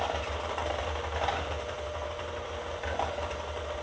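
Electric hand mixer running steadily, its beaters whisking thin pumpkin pie filling in a stainless steel bowl, with brief louder surges about three times.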